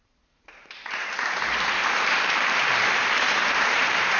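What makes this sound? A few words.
applause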